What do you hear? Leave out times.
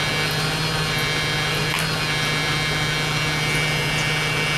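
Electric toothbrush buzzing steadily as a low hum.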